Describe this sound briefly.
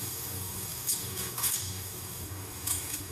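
Butter and vegetables sizzling on a hot steel teppanyaki griddle while metal spatulas scrape and tap the plate, giving frequent sharp clicks at irregular intervals. A steady low hum runs underneath.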